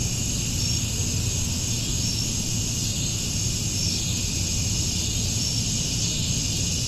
I stood outside with my tascam recorder late one night to get some of the ambience sounds. This is during the summer, so plenty of insects.